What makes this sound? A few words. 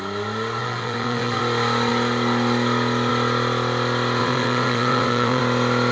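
jeep engine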